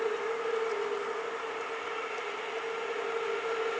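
Horn of a PKP ET22 electric freight locomotive sounding one long, steady blast: the Rp1 'attention' warning given by an approaching train. The tone fades a little midway, then holds again.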